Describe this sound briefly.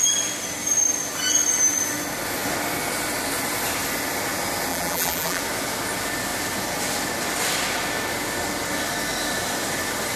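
Polycarbonate-lens injection-moulding machines running in a production hall: a steady mechanical hum holding several fixed tones.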